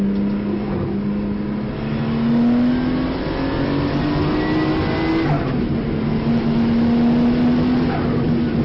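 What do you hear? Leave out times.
Porsche 930 Turbo's turbocharged flat-six, heard from inside the cabin, pulling hard and climbing in revs.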